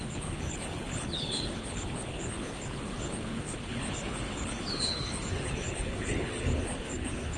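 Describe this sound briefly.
Steady rush of a small waterfall tumbling through a rocky stream.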